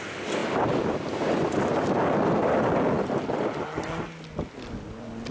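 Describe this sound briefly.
Front-wheel-drive Toyota Yaris rally car of 1.5 litres or less driving past at speed on a tarmac stage.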